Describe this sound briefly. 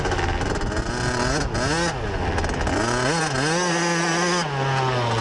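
Motocross bike engine heard close up from the bike itself, revving up and down as it accelerates, shifts and backs off around the track. The pitch climbs and drops again and again.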